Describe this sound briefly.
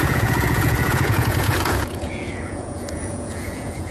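Small commuter motorcycle's engine running steadily while ridden.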